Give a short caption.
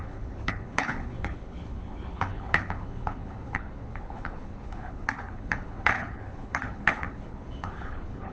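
Fingers patting and pressing pizza dough out across a nonstick metal pan: irregular light taps and clicks, some with a short metallic ring.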